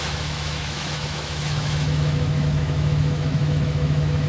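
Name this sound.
boat engine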